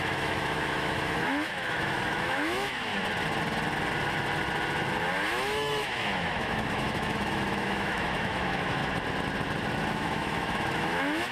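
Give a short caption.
Ski-Doo Mach Z snowmobile's two-stroke engine, with home-ported cylinders, running loud.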